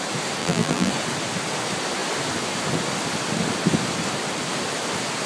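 Shallow river rapids rushing steadily over rocks.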